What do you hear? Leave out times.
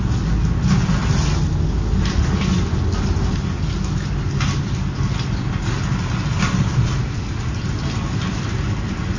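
Tap water running and splashing into a stainless steel sink as star fruit are rinsed under it, with small knocks of fruit and hands against the sink.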